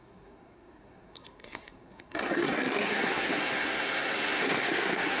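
Electric hand mixer switched on about halfway through, its beaters running steadily in whipped cream in a glass bowl. A couple of faint clicks come before it starts.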